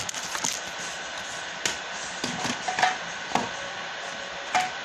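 Irregular light knocks and clicks, about ten in all, over a steady hiss.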